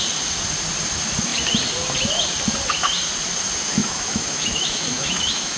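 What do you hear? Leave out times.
Tropical forest ambience.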